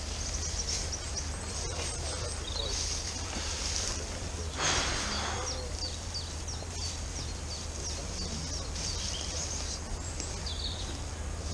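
Outdoor ambience: small birds chirping in short, high, repeated notes over a low steady rumble, with a brief rushing hiss about four and a half seconds in.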